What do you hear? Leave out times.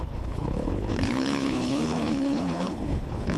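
Suzuki RM-Z450 single-cylinder four-stroke motocross engine under hard riding, revving up and down repeatedly as the rider works the throttle and gears around the track.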